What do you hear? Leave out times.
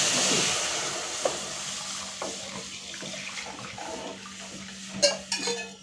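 Beetroot juice mixed with cornflour poured into a nonstick pan.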